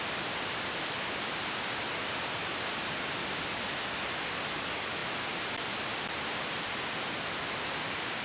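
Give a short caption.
Analog TV static: the steady, even hiss of a television tuner receiving no signal, a featureless rushing noise with no tone or rhythm in it.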